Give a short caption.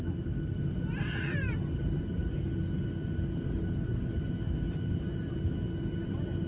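Cabin noise of a Boeing 737 taxiing with its engines at idle: a steady low rumble with a few steady whining tones.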